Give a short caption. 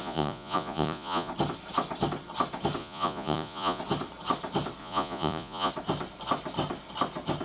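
Model beam engine running at a steady speed.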